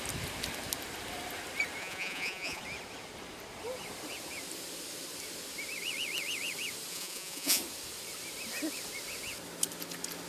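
High, wavering bird calls in short runs of quick chirps, repeated several times, with a sharp click about seven and a half seconds in.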